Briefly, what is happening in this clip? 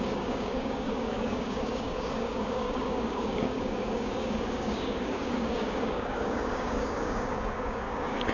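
Honeybees humming from an open hive: the steady drone of many bees on uncovered frames.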